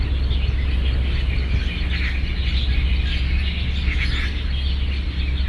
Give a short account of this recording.
Under the bridge, Birdsong Traffic Sound, Train traveling through